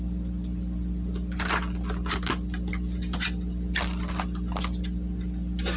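A trading-card theme deck box and its contents being unpacked by hand: a scatter of light clicks and rustles, with one sharper click about two seconds in, over a steady low hum.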